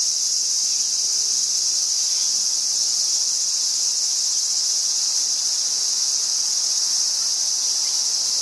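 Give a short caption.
Dense chorus of cicadas, a continuous high-pitched hiss that holds steady without pause.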